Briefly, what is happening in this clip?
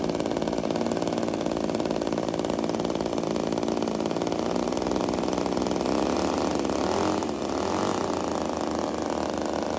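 Small two-stroke gasoline model-aircraft engine (Evolution gas engine on an RC Cessna 337) running steadily.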